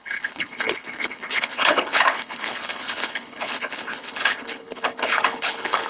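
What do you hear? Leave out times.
Bench pillar drill running with a faint steady hum as an M10 tap in its chuck starts threads in the bolt holes of a welded steel riser block. Scattered sharp clicks and knocks come through the hum.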